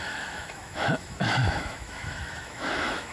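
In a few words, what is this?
rooster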